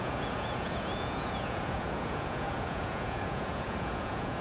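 Large boxing-arena crowd making steady, loud crowd noise during an exchange of punches, with a brief high wavering whistle about half a second in.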